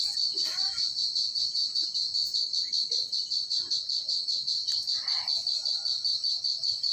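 A cricket chirping steadily in a fast, even pulse, several chirps a second.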